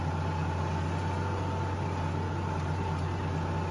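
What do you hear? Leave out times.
Massey Ferguson tractor's diesel engine running steadily, heard from inside the cab as the tractor pulls a disc harrow.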